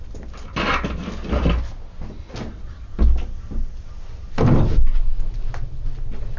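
Scattered knocks, clicks and scraping handling sounds, with a louder rough, noisy stretch about four seconds in.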